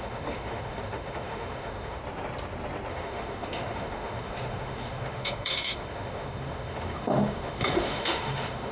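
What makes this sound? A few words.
cutlery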